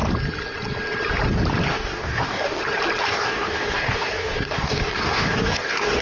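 A kayak moving on open sea: water splashing and slapping along the hull and wind buffeting the microphone in gusts, over a steady hum.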